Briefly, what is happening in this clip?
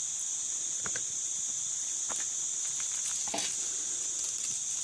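A steady, high-pitched chorus of insects, with a handful of sharp clicks scattered through it.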